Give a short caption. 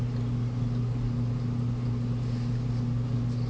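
Steady low electrical hum, holding one even pitch with a fainter tone an octave above.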